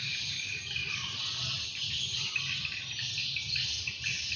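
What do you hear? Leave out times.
Small birds chirping continuously over a steady insect drone.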